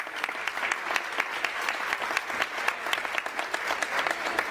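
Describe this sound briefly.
Theatre audience applauding: a steady crowd of clapping, with sharp single claps from hands close by standing out.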